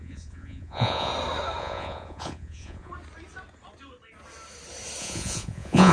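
A person's faint breathing over a low steady hum: a sharp breath about a second in that fades away, and a long rising breath near the end.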